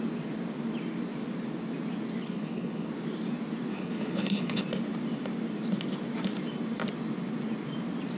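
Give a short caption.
A few small metallic clicks and taps as brake master cylinder parts and tools are handled.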